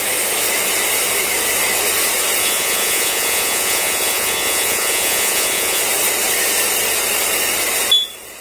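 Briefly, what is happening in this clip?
Shower water running, a steady hiss, heard on a phone voice recording.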